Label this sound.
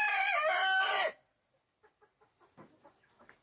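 rooster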